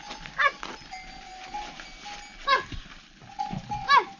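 Flock animals bleating, three quavering calls about a second and a half apart, over a faint steady tone.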